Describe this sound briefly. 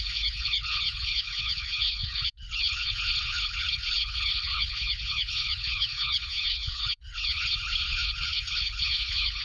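A flock of gulls calling over one another in a dense, unbroken chorus of short harsh calls, over a low rumble.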